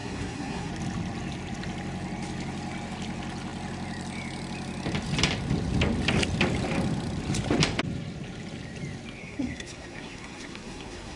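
Kayak paddle blades splashing and dripping as a kayaker paddles close by, a burst of several splashes in the middle lasting about three seconds, over a steady low engine hum that fills the first part.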